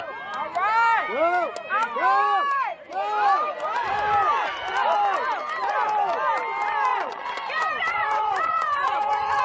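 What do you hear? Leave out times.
Many young voices shouting and calling out together, overlapping in rising-and-falling yells, with sharp clicks scattered through.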